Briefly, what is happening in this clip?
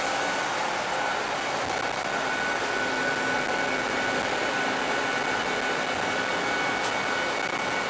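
Steady whirring running noise of the Olympic Stadium tower's cable-hauled funicular cabin in motion, heard from inside the cabin, with a faint steady whine over it.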